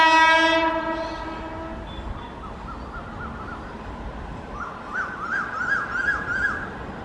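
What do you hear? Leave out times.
Horn of an approaching Indian Railways WAP7 electric locomotive: three blasts.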